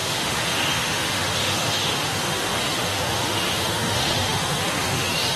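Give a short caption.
A bird chirping outdoors.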